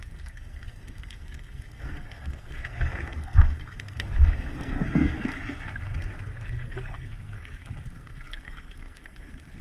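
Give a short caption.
Muffled underwater sound picked up by a camera in a waterproof housing.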